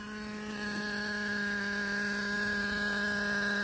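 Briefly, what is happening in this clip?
Traxxas T-Maxx 3.3 nitro RC truck's small two-stroke glow engine revving up and down as the truck is driven back and forth, with one loud close pass.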